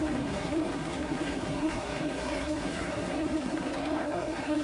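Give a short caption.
Loaded autorack freight cars rolling past close by: a steady, loud rumble of wheels on rail, with a steady tone held under it.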